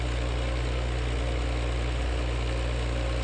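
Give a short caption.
County tractor's diesel engine running steadily at working revs, driving a Twose flail hedge trimmer as it cuts a hedge.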